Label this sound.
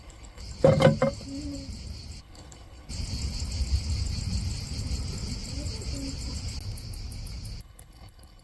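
insects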